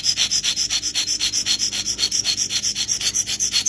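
Universal curette blade ground back and forth on an India sharpening stone in rapid, even scraping strokes, several a second. Firm pressure is on the toe third of a very dull blade.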